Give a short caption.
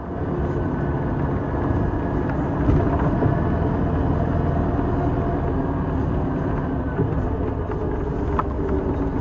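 City bus driving along, heard from inside the cabin: steady engine and road noise, the engine's hum rising and falling in pitch as the bus speeds up and slows, with a few light clicks and rattles.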